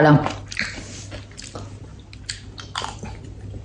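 A woman's voice ending a phrase, then a near-quiet room with a steady low hum and a few faint, short clicks.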